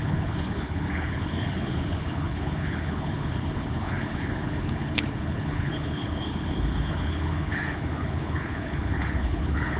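Hot oil sizzling faintly as pakoras deep-fry in a clay pot, with a few small sharp pops around the middle and near the end.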